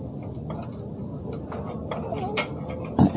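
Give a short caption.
Small clicks and knocks of metal and plastic parts being handled and slid into the rail of a copier's automatic document feeder.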